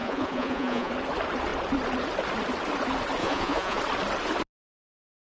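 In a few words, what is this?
creek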